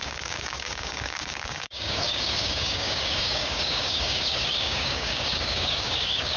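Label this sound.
water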